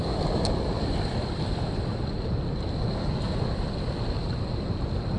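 Wind rumbling steadily on the camera's microphone, with a faint steady high whine underneath and a single sharp click about half a second in.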